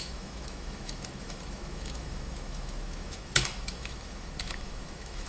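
A few scattered computer keyboard keystrokes over faint room hiss, the loudest about three and a half seconds in.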